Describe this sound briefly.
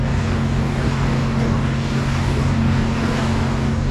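Passenger ferry's engine running steadily with a low, even hum, under a constant rush of water and wind.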